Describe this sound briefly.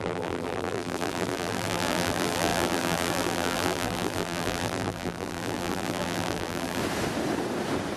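Big ocean swell breaking on the shore.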